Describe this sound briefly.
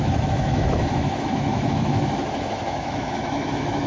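Heavy tow truck's 605 Cummins diesel engine running at low revs as the truck moves off slowly, with a few brief sharp hissing sounds in between.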